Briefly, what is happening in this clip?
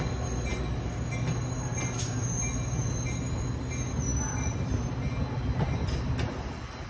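A Trinity Railway Express push-pull commuter train, a diesel locomotive hauling bilevel coaches, passes close by. The locomotive's engine runs with a low steady hum over the noise of the wheels on the rails. It grows louder as the locomotive draws alongside.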